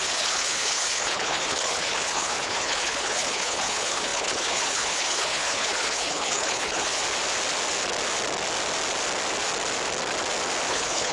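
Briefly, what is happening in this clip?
Loud, steady rush of strong wind blasting the microphone, mixed with rough sea and spray breaking over the bow of a car ferry.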